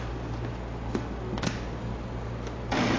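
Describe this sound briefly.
Countertop blender puréeing cooked inhame (taro) with its cooking water into a cream soup. After a few light clicks as the lid is pressed on.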